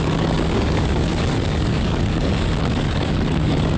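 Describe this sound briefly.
Motorcycle engine running under way.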